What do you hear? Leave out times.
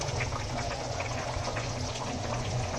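Tomato-onion gravy with peas simmering and bubbling in a pan, over a low steady hum, with a few faint small clicks as koftas go in.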